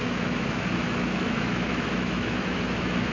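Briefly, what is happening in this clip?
Steady, even background hiss with a low hum underneath, unchanging throughout.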